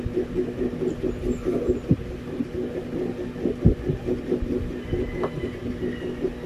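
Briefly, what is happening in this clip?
A fork clicking and scraping against bread and a jar of spread while a sandwich filling is spread.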